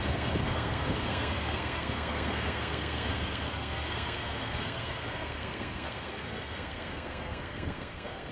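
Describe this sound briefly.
Diesel-hauled train passing.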